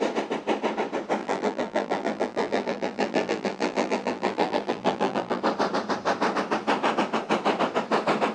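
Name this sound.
steam locomotive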